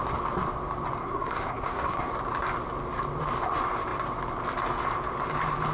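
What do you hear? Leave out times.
Small plastic bags of diamond painting drills crinkling and rustling off and on as they are handled.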